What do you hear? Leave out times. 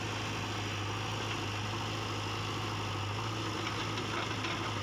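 Diesel engines of a JCB 3DX backhoe loader and a tractor running steadily with an even, low hum.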